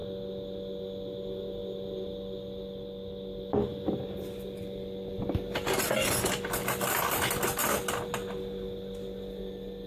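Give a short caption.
Steady electrical hum throughout.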